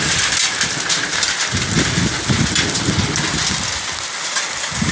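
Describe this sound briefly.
Rain falling in a steady hiss.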